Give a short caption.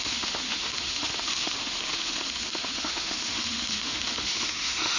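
A venison loin and garlic slices sizzling steadily in hot fat in an iron frying pan.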